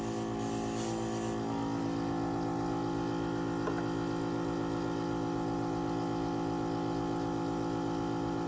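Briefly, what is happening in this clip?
Airbrush compressor running with a steady hum.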